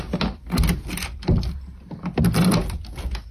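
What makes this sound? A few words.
cabinet door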